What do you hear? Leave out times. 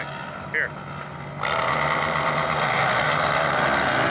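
Quad (ATV) engines at full throttle in a sand drag race.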